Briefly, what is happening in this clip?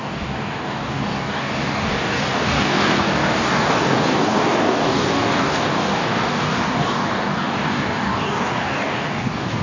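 Heavy diesel engines of an excavator and dump trucks running as the excavator pushes a dump truck stuck in the mud.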